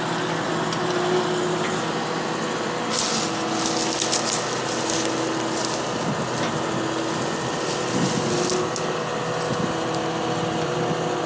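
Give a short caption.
Bobcat compact track loader's diesel engine running steadily.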